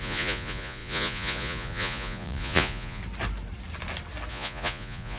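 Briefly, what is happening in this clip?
Rustling and crinkling of suits being handled and unfolded.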